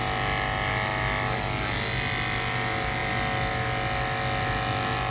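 Corded electric dog-grooming clipper with a No. 7 blade running with a steady hum as it is worked against the grain of the coat on the dog's neck.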